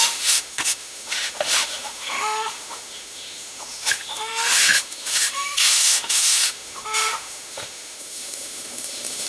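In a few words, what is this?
chicken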